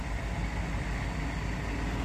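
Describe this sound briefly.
Passing road traffic: a steady low engine hum.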